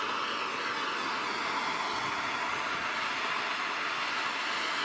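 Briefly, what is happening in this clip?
Handheld MAP gas torch burning steadily, a constant rushing hiss of the flame as it heats bare aluminum up to brazing temperature.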